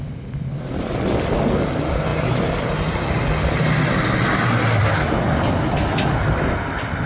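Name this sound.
car engine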